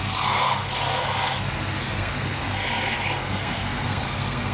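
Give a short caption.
Steady low motor hum over a haze of machine noise.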